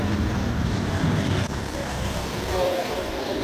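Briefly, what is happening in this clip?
A motor vehicle engine running steadily, with voices of people in the background.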